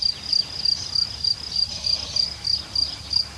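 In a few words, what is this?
cricket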